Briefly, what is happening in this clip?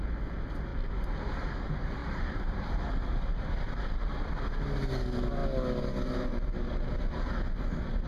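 Steady road and engine noise inside a moving car's cabin, with a deep low rumble.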